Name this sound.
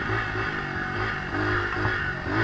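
dirt bike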